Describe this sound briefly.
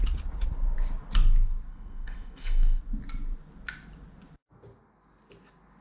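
Airsoft gearbox cylinder assembly handled at a workbench: rubbing, scraping and light metal clicks with dull bumps.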